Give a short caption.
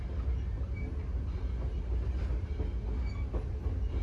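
Passenger coach rolling along the track behind a steam locomotive: a steady low rumble of wheels on rail, heard through an open window, with irregular clicks and knocks from the track and brief wheel squeals.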